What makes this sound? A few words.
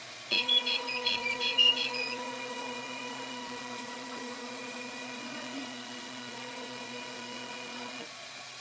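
3D printer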